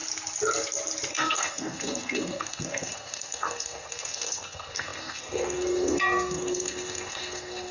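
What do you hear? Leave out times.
Buns deep-frying in hot oil in an iron kadai: a steady sizzle with fine crackling, and now and then a light tap as a perforated metal skimmer turns them.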